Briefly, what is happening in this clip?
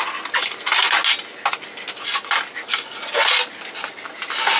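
Steel pallet jack being dragged, tipped and lifted into position: repeated metal clanks, knocks and rattles.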